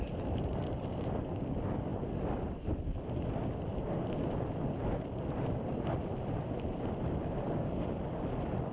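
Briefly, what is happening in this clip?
Wind buffeting a GoPro's microphone while riding a mountain bike along a tarmac road: a steady low rushing noise, mixed with the tyres rolling over the road surface and a few faint rattles.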